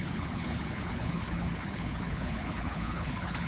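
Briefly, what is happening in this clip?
Steady low mechanical rumble with a constant droning hum, unchanging throughout.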